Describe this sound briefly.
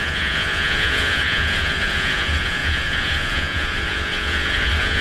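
Wind buffeting the action camera's microphone while riding, over the muffled, steady running of a Honda off-road motorcycle's engine.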